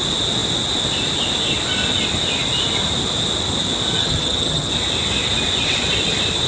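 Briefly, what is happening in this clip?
Insects buzzing in a steady high drone.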